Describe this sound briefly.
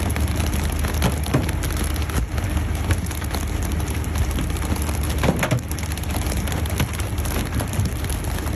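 Steady rain-like hiss of the pole-and-line boat's water sprayers spattering on the sea surface over a low engine drone. Scattered sharp knocks come through it as skipjack tuna are flicked aboard and hit the deck.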